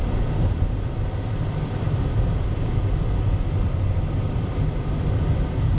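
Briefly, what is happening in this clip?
Steady low rumble of a car's engine and tyres heard from inside the cabin while driving along a rough, patched country road.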